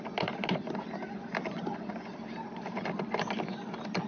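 Sharp plastic clicks and knocks, a handful spread over a few seconds, from a car's inner door trim panel as its retaining clips are released one by one.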